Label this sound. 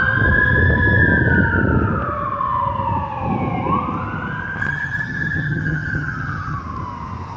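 fire truck siren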